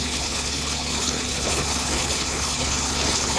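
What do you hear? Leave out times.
Ajax Argo 4500 self-loading concrete mixer's diesel engine running steadily while its loader bucket lifts and tips sand into the drum.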